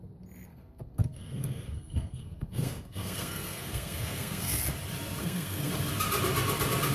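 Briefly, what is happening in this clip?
Cordless drill/driver running in two long bursts with a short pause between, backing out the terminal screws on breakers in an old electrical panel.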